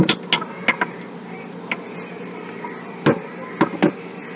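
Scattered light clicks and knocks, about seven in all, as utensils and containers are handled with gloved hands, over a faint steady hum.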